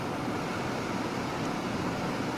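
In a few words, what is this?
car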